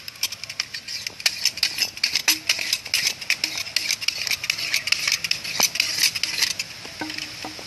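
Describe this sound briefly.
A utility knife blade scraping and shaving the green skin off a bamboo tube in many short, quick strokes. The scratching comes in fast runs.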